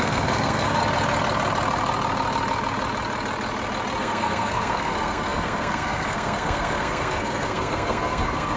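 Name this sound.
truck engine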